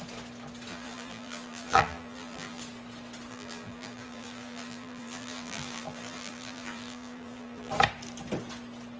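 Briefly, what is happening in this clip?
Stainless steel crinkle-cut knife chopping red potatoes on a wooden cutting board.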